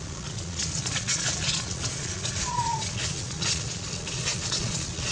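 Irregular crackling and rustling of dry leaves over a steady low rumble, with one short falling squeak about three seconds in.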